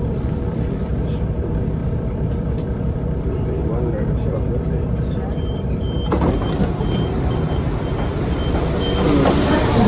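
Inside a Class 172 diesel multiple unit standing at a station platform: a steady low rumble from the train. About halfway through, a run of short high beeps sounds for a few seconds as the doors open, with voices of passengers getting off.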